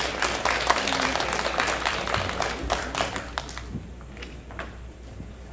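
Audience applauding: dense clapping that thins out about four seconds in, leaving a few last claps.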